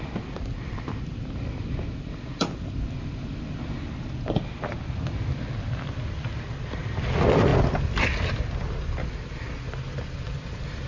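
First-generation Toyota Sequoia's 4.7-litre V8 running low and slow as the SUV crawls over a rocky dirt mound, its tyres crunching gravel with a few sharp knocks of stones. A louder stretch of crunching and rushing noise comes about seven seconds in.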